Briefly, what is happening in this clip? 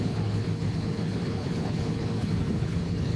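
Garrett TPE331 turboprop engines of a British Aerospace Jetstream 32 running, heard from inside the cabin as a steady drone with a faint high whine.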